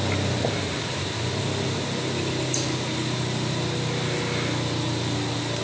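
A steady low mechanical hum, engine-like, with a sharp click at the very start and a brief high chirp about three seconds in.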